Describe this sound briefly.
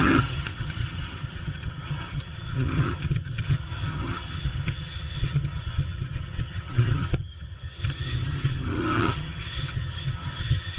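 Mini quad's small engine revving up and down over and over as it is ridden hard along a rough trail, with clatter and knocks from the bumps.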